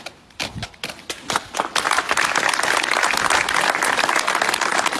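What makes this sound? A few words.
applause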